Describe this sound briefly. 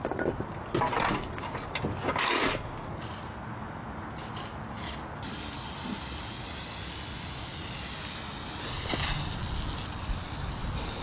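Metal clanks as a steel subframe with steering rack is handled on concrete.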